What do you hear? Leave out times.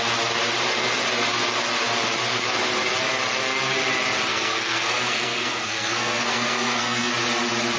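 Agricultural spraying hexacopter drone flying overhead: a steady buzz from its six electric motors and propellers, with several pitches that waver slightly as the motors adjust speed.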